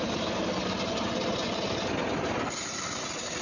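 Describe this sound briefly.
Homemade engine-driven table circular saw ripping a teak log lengthwise. The engine runs steadily under the hiss of the blade cutting, and the cutting noise shifts abruptly a few times.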